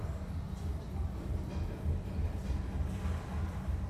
Maritime museum
inside the new installation on whale hunting